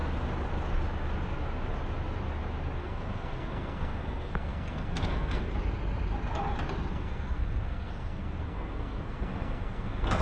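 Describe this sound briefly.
Truck running on the road, a steady low engine hum with even road noise. A few short sharp sounds cut through.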